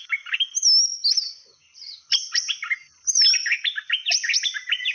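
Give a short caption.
Several pet songbirds of different kinds singing at once: rapid chirps and trills overlapping almost without a break, with a short, high, hooked whistle repeated over and over.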